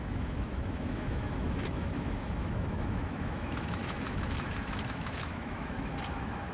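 DB class 218 diesel-hydraulic locomotive hauling a regional train past at a distance: a steady low engine rumble, with a rapid run of clicks from the wheels on the rails about three and a half seconds in.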